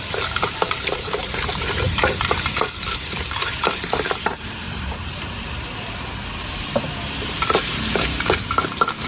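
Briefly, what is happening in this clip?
Clams and chili paste sizzling in a hot wok while a metal spatula scrapes and clanks against the pan in quick, irregular strokes, some strikes leaving a brief metallic ring.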